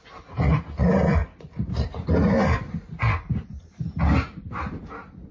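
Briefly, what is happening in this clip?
Alaskan malamutes, an adult and a young puppy, growling and grumbling at each other in play, in a string of short bursts.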